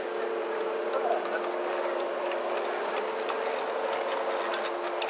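Large-scale model diesel locomotive running past with its wagons, a steady electric motor hum, with a run of light clicks of wheels over the track in the second half.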